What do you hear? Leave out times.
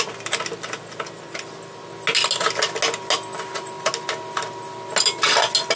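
Thin pressed sheet steel of a 1940s Buddy L toy dump truck clinking and rattling as its rusty body parts are handled and taken apart on a bench.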